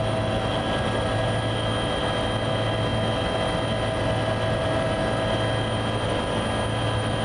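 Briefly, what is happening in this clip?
Helicopter in flight heard from inside the cabin: a steady drone of rotor and turbine, with a low pulsing hum under several steady whining tones.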